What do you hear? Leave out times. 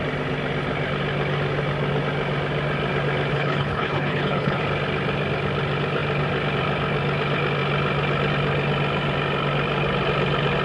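Steady low hum of a small cargo ship's diesel engine heard across the water, growing slowly louder as the ship comes closer.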